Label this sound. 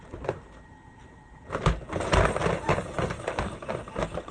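toy vehicles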